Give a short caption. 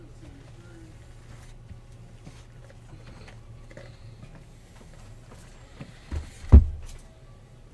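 Boxes of trading cards being handled and set down on a table.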